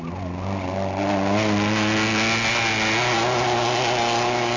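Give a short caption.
Rally car engine revving hard as the car passes close by on a dirt stage.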